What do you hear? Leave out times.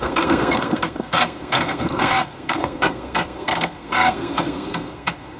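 Amiga A500 floppy drive reading the Workbench boot disk.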